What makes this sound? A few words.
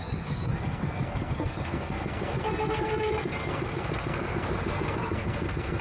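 engine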